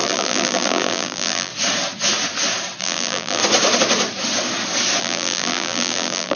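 Inflated rubber balloon rubbed rapidly back and forth against hair, a continuous dense rubbing that stops near the end. The rubbing builds a static charge on the balloon.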